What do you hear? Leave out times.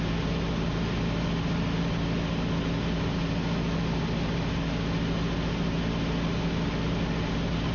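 Single-engine light aircraft's engine and propeller droning steadily in flight, heard from inside the cockpit over a rush of air.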